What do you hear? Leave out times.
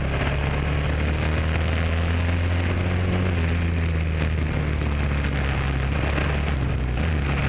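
Honda XR650R's single-cylinder four-stroke engine running while the bike is ridden along the road, heard close up from a camera mounted on the bike.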